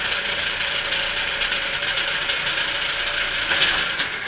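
Dark-ride car rumbling and rattling steadily along its track, with a few sharp knocks near the end.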